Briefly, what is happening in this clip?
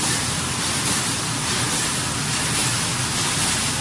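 An automatic carton film window patching machine running: a steady mechanical whir and hum with faint, regular clicking as it feeds carton blanks.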